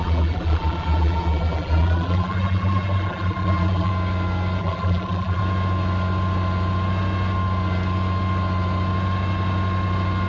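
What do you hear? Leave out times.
Oliver 77 tractor's six-cylinder engine running steadily under load while pulling a plow.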